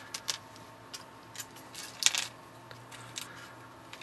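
Sparse, faint clicks of small plastic LEGO pieces being picked up, handled and set down on a tabletop, with the sharpest click a little over two seconds in, over a quiet room hum.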